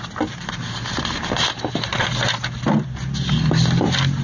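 Glossy catalogue pages being handled and turned: a handful of short paper clicks and rustles, over a low hum of passing street traffic that grows somewhat in the second half.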